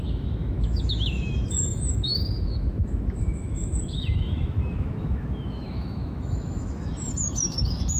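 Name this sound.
bird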